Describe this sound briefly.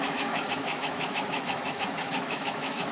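Helical tomotherapy treatment unit running during irradiation: a steady mechanical hum from the machine with a fast, even clicking over it.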